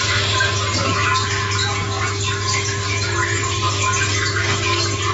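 Thick pudding mixture simmering in a saucepan, faint bubbling and crackling as a wooden spoon stirs it. A steady low hum runs underneath.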